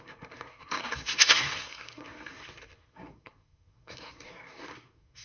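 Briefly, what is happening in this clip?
Fingers squeezing and rubbing a rubber balloon, in bursts of crackly rubbery squeaks.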